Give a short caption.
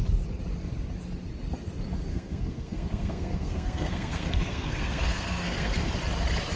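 A Jaguar car driving slowly along a packed-snow trail, heard from inside the cabin as a steady low rumble of engine and tyres.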